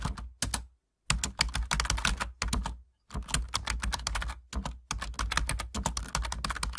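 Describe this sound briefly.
Ballpoint pen writing on paper: a rapid run of small taps and scratches as each character is written, broken by a few short pauses between terms.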